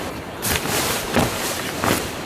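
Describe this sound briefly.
Canvas tent fly being pulled and handled.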